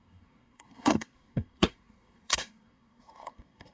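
Sharp knocks and snaps of a trading-card hobby box being handled and opened, four quick hits in the second and third seconds, the first the loudest.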